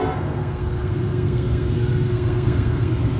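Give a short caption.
Norfolk Southern diesel freight locomotive running with a steady engine drone while its multi-chime air horn sounds two long blasts and a short one, the opening of the grade-crossing signal.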